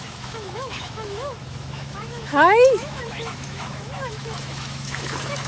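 A dog whining in a series of short rising-and-falling whimpers, with one louder yelping whine about two and a half seconds in.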